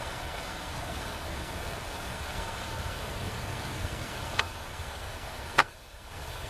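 A steady hiss, then a small click nearly four and a half seconds in and, about a second later, a single sharp report: a CZ 455 .22 LR rifle firing.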